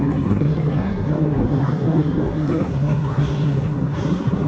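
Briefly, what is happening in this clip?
Two Yorkshire terriers playing tug-of-war over a plush toy, with small whining dog noises, over a steady low hum.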